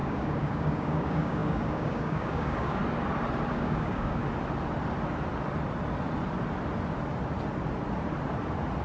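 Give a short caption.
Steady hum of distant city traffic.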